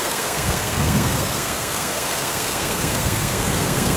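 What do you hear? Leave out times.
Steady rain hissing, with thunder rumbling several times.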